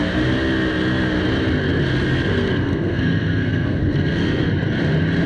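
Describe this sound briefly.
Dirt modified race car engine at racing speed on a dirt oval, loud throughout, its revs rising and falling again and again as the throttle comes on and off.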